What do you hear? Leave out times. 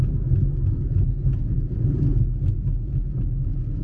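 Steady low rumble of a car driving, heard from inside the cabin: engine and tyre road noise.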